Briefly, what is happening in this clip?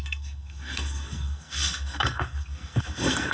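Scattered small clicks, taps and scrapes of a metal tube being set down over a brass valve in a tractor fuel lift pump body, over a steady low hum.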